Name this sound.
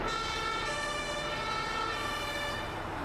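siren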